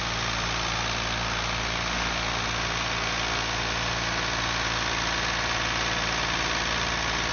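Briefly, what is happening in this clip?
Ford 4600 tractor's three-cylinder diesel engine running steadily under load as it pulls a heavily overloaded sugarcane trolley, with an even hiss of road and wind noise over it.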